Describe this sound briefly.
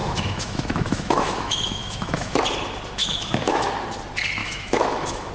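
Tennis rally on an indoor hard court.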